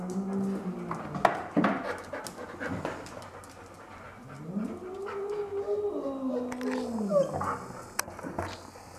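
An animal's long, low, wavering moans: one tails off about half a second in, and a second, about three seconds long, rises and then falls in pitch near the middle. A few sharp knocks and clicks come between them.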